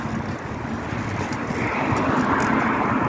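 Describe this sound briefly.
Bicycle ridden along a concrete sidewalk: a steady rush of wind and tyre noise, broken by frequent small knocks and rattles.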